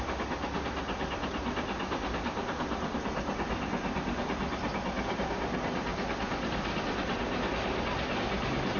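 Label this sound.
steam locomotive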